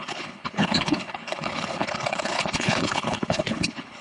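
Leather being handled and pressed on a cutting mat, then scissors snipping through thick leather: a run of sharp irregular clicks and crunches, loudest in the last second and a half.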